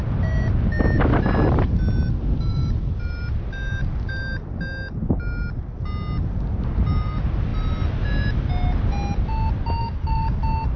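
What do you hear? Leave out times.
Paragliding variometer beeping in a run of short tones whose pitch steps up and down, signalling that the glider is climbing in lift. Wind rushes over the microphone throughout.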